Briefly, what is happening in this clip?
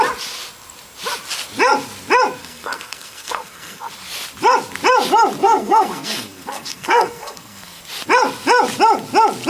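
A dog barking repeatedly: scattered single barks.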